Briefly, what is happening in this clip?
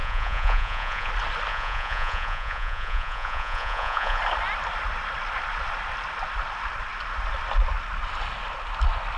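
Small waves lapping and splashing against shoreline rocks in a steady wash, with wind rumbling on the microphone.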